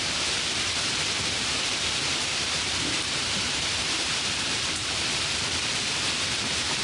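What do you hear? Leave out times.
Steady rain: an even, unbroken hiss with no separate drops or thunder.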